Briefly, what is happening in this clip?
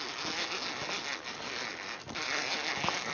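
Fishing reel being cranked steadily, winding in line against a hooked catfish, with a few short pauses in the winding.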